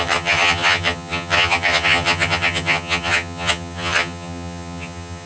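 Typing on a computer keyboard: a quick, uneven run of key clicks that stops about four seconds in on one louder keystroke. After that there is only a faint steady low hum.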